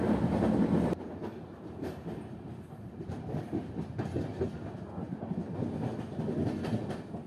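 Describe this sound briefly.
Express passenger train running along the track.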